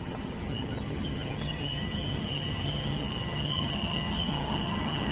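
Street traffic ambience: a steady low rumble, with a thin high whine joining about one and a half seconds in and holding to the end.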